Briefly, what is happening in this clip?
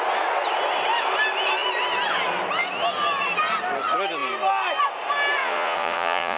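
Overlapping shouts and chatter from a small football crowd, many of the voices high, with no cheer or single loud event standing out.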